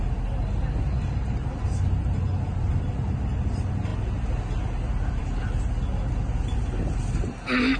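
Steady low rumble of a boat's engine under way, with outdoor noise. A short dip and a sudden louder sound come right at the end.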